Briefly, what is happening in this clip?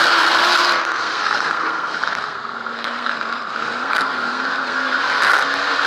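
Dirt modified race car's V8 engine heard from on board, running hard down the straights and backing off into the turns.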